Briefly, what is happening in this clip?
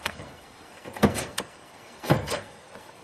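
Steel tool chest drawers sliding open and shut.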